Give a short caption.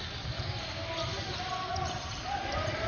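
Basketball being dribbled on a hardwood gym floor during a game, with indistinct shouts and chatter from players and spectators echoing in a large hall.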